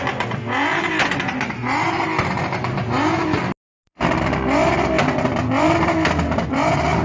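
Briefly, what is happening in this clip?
Car engines being revved in quick repeated blips.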